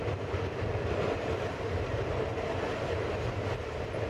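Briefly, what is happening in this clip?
Norfolk Southern freight train.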